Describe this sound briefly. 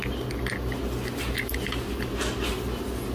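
Small metallic clicks and ticks as the chainsaw crankshaft, connecting rod and loose uncaged needle-bearing rollers are handled.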